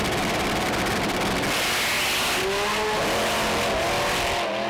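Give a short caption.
Two drag cars, one of them a Toyota Supra with a billet 2JZ engine and a 98 mm turbocharger. First the engines rev hard with tyres spinning in a burnout.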